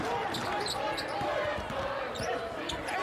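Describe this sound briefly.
Game sound from a college basketball arena: a basketball dribbled on the hardwood court, with short high squeaks over a crowd murmur and shouting voices.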